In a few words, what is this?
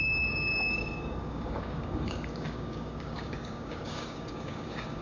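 water bottle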